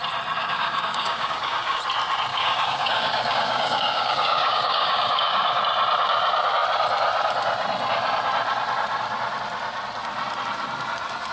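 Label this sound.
model train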